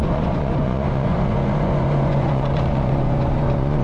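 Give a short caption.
Honda FourTrax Foreman ATV engine running steadily while riding along a dirt trail.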